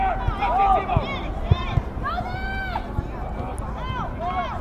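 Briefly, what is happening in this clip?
Several voices shouting and calling across an outdoor soccer field during play, overlapping and unintelligible, with occasional sharp ball kicks.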